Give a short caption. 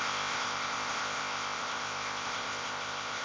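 A steady machine hum made of several fixed tones.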